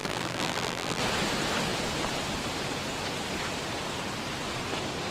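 A small waterfall rushing steadily down a cascade of bare rock slabs: a continuous hiss of falling water that grows a little fainter toward the end.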